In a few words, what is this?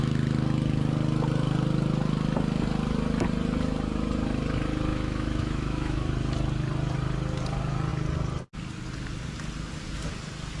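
water pump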